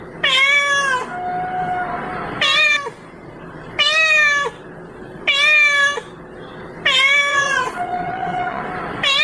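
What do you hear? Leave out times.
Domestic cat meowing over and over, each meow a short call that rises and falls in pitch.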